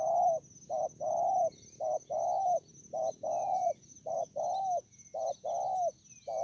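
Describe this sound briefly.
A dove cooing.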